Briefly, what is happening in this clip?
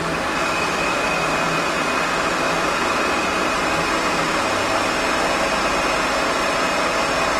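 1980 Myford MG12-HA hydraulic cylindrical grinder running with its hydraulics on: a steady machine hum with a faint high whine.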